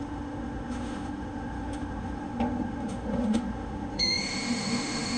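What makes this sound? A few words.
power drill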